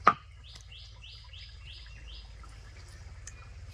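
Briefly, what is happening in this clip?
Spices being ground into a wet paste on a stone slab with a grinding stone (sil-nora).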